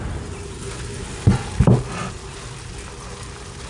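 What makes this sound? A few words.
baking dish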